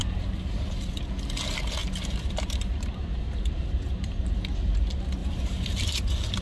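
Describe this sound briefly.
Paper sandwich wrappers rustling and crinkling in short bursts, with chewing, over a steady low hum in a car cabin.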